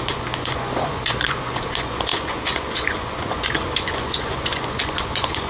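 Close-miked chewing of a bite of salted cashew apple: irregular crisp, wet clicks and crunches, a few each second.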